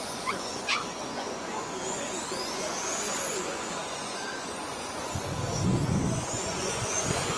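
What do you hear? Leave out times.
Electric 1/10-scale RC touring cars with 17.5-turn brushless motors racing on a tarmac circuit. Their motors whine in high-pitched sweeps that rise and fall as the cars accelerate and brake through the corners.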